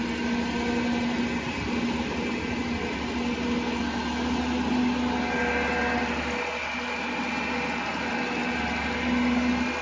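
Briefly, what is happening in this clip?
Old farm blower's engine running steadily, driving its 4.5-foot fan, with a steady hum and a rushing hiss of moving air.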